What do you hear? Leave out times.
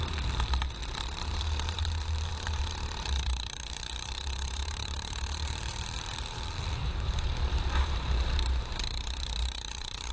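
Dirt kart engine running steadily at racing speed, heard from on board the kart, with a heavy low rumble underneath.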